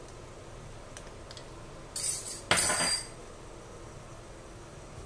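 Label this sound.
spoon and bowl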